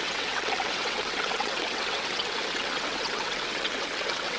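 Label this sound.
river water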